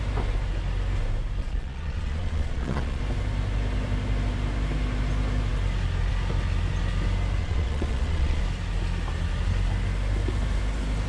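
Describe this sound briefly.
Jeep Wrangler JL crawling slowly over a rocky trail: the engine runs steadily at low revs, with a few sharp knocks of tyres and suspension on rocks.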